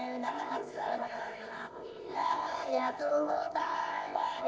Оймяконский у., Респ. Саха (Якутия), Россия - Babushki v Oymyakone
Spring in Yakutiya. Just -15C/-20C. Some grandmoms travelling by UAZ-452 from Tomtor village to next village Oymyakon – one of the coldest villages in the world. On the way, they sang songs. When we arrived they met their friends – they still sang songs. It was spring holyday.
Sakha (Yakutiya) Republits, Russia, 10 April 2014